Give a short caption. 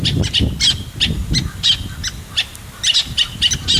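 Black-naped terns calling from a breeding colony: many short, high calls in quick, irregular succession, over a steady low rumble.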